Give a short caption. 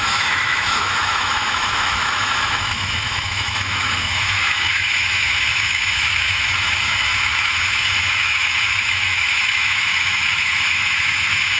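Loud, steady rush of freefall wind over a GoPro's microphone during wingsuit flight.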